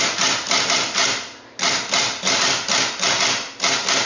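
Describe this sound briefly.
Teletype Model 19 tape punch punching paper tape. There is a single clack.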